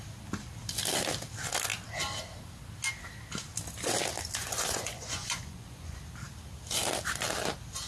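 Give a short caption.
Steel spade cutting into old lawn turf and the soil beneath, as the dead sod and its roots are cut loose. The strokes come one after another at uneven intervals.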